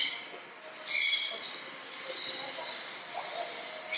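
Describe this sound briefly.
A bird calling in short, high, squealing notes.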